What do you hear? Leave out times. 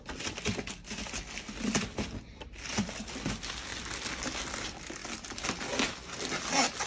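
Plastic poly mailer bag crinkling and tearing as it is handled and ripped open by hand.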